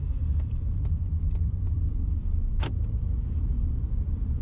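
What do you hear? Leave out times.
Steady low rumble of a vehicle's engine and road noise heard from inside the cabin while driving.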